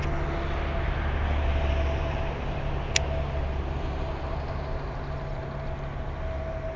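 Steady low mechanical drone with a faint higher hum, slowly fading, and a single sharp click about three seconds in.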